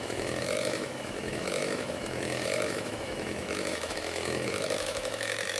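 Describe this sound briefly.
Electric hand mixer running steadily, its twin beaters whirring through thick cake batter in a bowl.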